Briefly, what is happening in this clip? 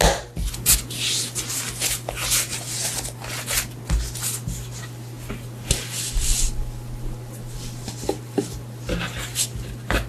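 Hands rolling and shaping soft pretzel dough on a wooden cutting board: soft rubbing and patting of dough against the wood, with a few sharp knocks on the board.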